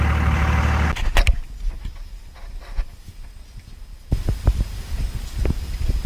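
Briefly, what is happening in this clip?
Car engine idling, heard from inside the cabin as a steady low hum.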